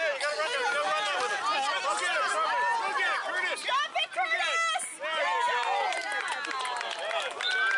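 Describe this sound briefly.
Many young children's voices shouting and chattering over one another, high-pitched, with no single voice clear enough to make out words.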